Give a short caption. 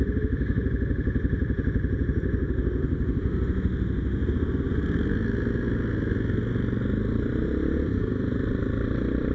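Motorcycle engine running at a standstill.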